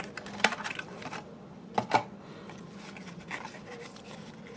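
Hands handling a small earphone product box: a few sharp clicks and light rustles of the packaging, the loudest about half a second and two seconds in.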